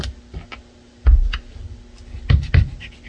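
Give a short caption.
Light clicks, taps and rustles of hands working on a tape-wrapped pistol mold on a cutting mat.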